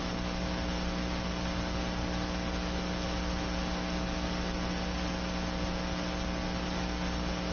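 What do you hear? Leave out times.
Steady electrical hum with higher buzzy overtones over a soft hiss, unchanging, with nothing else standing out.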